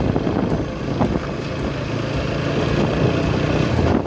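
Motorcycle engine running steadily at low road speed, with wind noise on the microphone.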